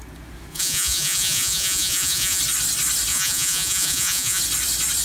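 Quick back-and-forth scrubbing of a small block on the wet surface of a bonded diamond sharpening stone, starting about a second in and breaking off near the end, clearing the buildup from the loaded stone.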